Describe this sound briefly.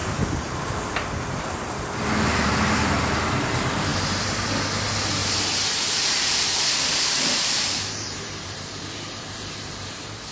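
Pressure washer spraying water across a felt flat roof.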